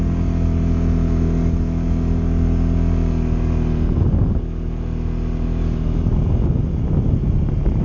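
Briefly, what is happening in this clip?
CFMOTO CF550 ATV's single-cylinder engine heard from the rider's seat.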